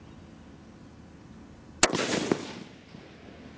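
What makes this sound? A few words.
rifle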